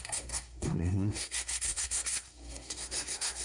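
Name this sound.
nail file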